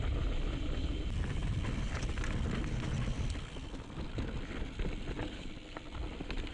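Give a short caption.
Mountain bike riding over a rocky trail: a steady rushing noise with the crunch and rattle of the bike over rocks, and occasional sharp knocks.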